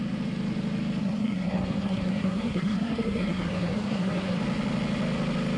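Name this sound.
engine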